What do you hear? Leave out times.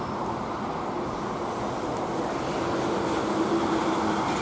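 Freight train on an industrial steel-works railway running over a distant viaduct and bridge: a steady rumble blended with road traffic.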